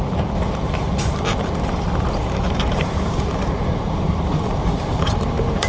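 Handling noise from a used Panasonic camcorder being turned over in the hands: scattered small plastic clicks, with one sharper click near the end, over a steady low rumble.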